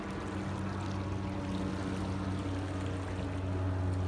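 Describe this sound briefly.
A boat's engine droning steadily on the water.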